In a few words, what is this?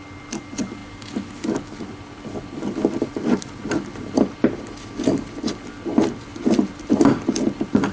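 hex key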